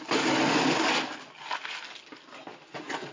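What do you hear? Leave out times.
Bursts of rustling, crinkling handling noise.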